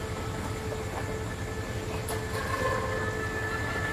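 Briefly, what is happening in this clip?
A standing train's diesel engine idling steadily: a low, rapidly pulsing rumble with a steady whine over it.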